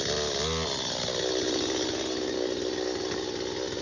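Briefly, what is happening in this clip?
Stihl MS 250 two-stroke chainsaw making a felling cut into the trunk of a standing white elm.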